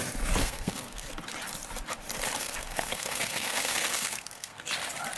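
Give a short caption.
Crumpled newspaper packing rustling and crackling as a hand digs through it inside a cardboard box, with the box shifting and bumping against the table.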